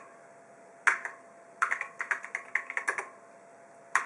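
Typing on an Apple II keyboard as assembly source is keyed in. There is a single keystroke about a second in, a quick run of keystrokes through the middle, and another short cluster near the end.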